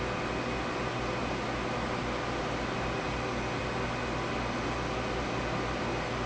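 HP ProLiant ML350 G5 server running, a steady whir of cooling fans with a low hum. A single sharp click comes near the end.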